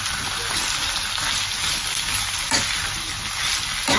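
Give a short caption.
Chopped bitter melon sautéing in oil in a non-stick frying pan: a steady sizzling hiss while it is stirred.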